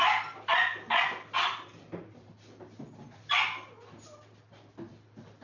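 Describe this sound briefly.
Bulldog puppies barking and yipping in quick high-pitched runs while play-fighting over a rope toy.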